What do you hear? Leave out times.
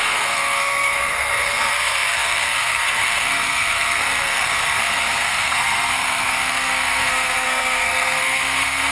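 2006 Suzuki GSX-R1000's inline-four engine under way at speed, its note climbing steadily under throttle and dropping sharply several times, with heavy wind rush over a helmet-mounted camera.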